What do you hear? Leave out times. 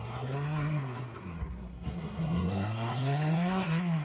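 Rally cars' turbocharged engines accelerating past one after another, the engine note climbing and dropping several times as they rev, shift and pass.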